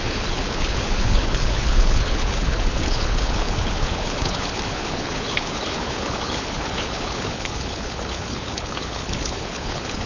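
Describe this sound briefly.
Steady rain falling, an even hiss dotted with sharper drips.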